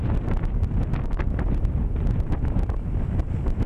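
Wind buffeting the microphone: a loud, steady low rumble crackling with many short sharp clicks.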